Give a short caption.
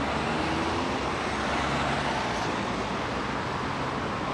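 Street traffic with an Alexander Dennis Trident / Enviro 400 double-decker diesel bus moving off and driving away, among passing cars.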